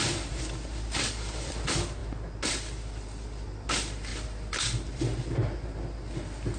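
A series of sharp knocks or blows, irregularly spaced, roughly one a second, over a low steady background hum.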